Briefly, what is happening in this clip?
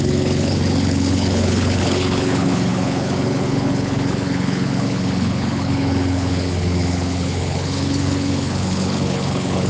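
Gas walk-behind lawn mower running steadily while cutting grass. Its engine hum swells and fades gently as the mower is pushed nearer and farther away.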